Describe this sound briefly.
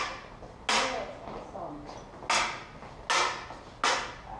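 LED lightsaber blades clashing blade on blade in a steady drill rhythm.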